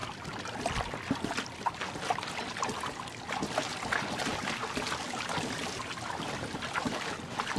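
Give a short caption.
Water splashing and trickling, with many small crackles through it, as a stormy-sea soundscape.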